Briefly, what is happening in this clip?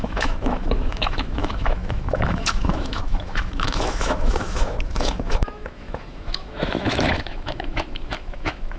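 Close-miked biting and chewing of jelly sweets, a dense run of small wet clicks.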